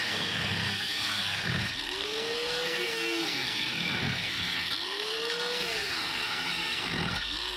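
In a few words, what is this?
angle grinder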